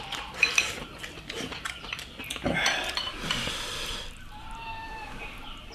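Chopsticks clicking and scraping against ceramic rice bowls during a meal, in a string of short knocks. A brief pitched call sounds about four and a half seconds in.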